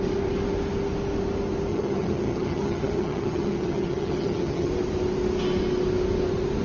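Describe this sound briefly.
CNC nesting router with an ISO30 tool-changer spindle, vacuum table and dust collection running, with a steady high spindle whine over a constant machine rush. A few brief, louder noises break through.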